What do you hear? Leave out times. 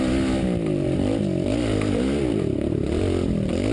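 Off-road motorcycle engine revving up and down over and over as the rider speeds up and slows for the turns, heard from the rider's helmet.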